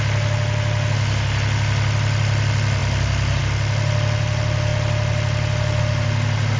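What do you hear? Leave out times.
The John Deere four-cylinder diesel engine of a Vermeer V450 trencher/backhoe running steadily.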